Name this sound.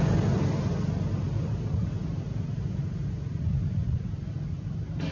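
vehicle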